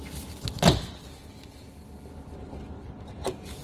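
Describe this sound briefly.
Plastic wiring clips and electrical plugs on a Jaguar XF's inner door panel clicking and snapping as they are unplugged and pried free.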